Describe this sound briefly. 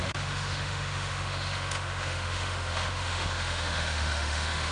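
Small crawler bulldozer's diesel engine running steadily under load while it pushes soil and rocks, with a few sharp metallic knocks from the tracks and blade.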